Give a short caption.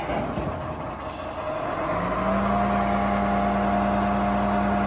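Caterpillar 966H wheel loader's diesel engine running, its speed rising and falling as the machine is driven and the bucket is worked.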